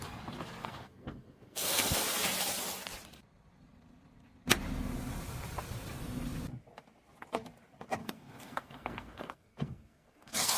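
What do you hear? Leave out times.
A run of short shots of a car tyre rolling over and crushing small objects: crunches, cracks and pops.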